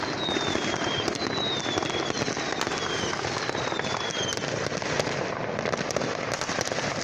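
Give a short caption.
Many fireworks and firecrackers going off at once at a distance, a continuous din of bangs and crackles.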